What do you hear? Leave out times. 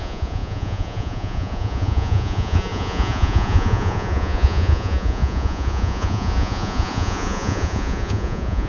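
Cars driving along a street, with a steady low rumble of engines and tyres.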